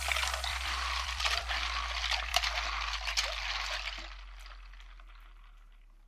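Plastic Tandy 1000 keycaps being stirred by hand in a bowl of warm soapy water: water sloshing with many small clicks of keycaps knocking together, dying away a little over three and a half seconds in.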